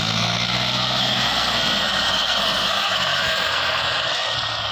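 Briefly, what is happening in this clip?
Diesel tractor engine working under load while hauling a loaded paddy trolley across a soft field.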